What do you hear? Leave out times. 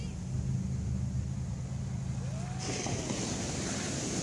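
Surf breaking and washing up a sandy beach, the wash rising and falling in slow surges, with wind buffeting the microphone.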